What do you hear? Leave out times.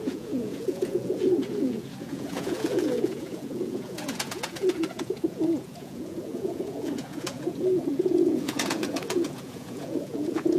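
A flock of Macedonian Dunek pigeons cooing continuously, many low coos overlapping one another, with a few short clicks here and there.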